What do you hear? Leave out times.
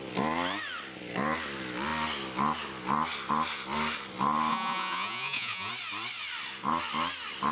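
Small two-stroke string-trimmer engine running just after starting, with its air cleaner off.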